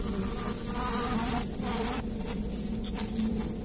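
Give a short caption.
Honeybee colony in an open hive humming: a faint, steady low drone.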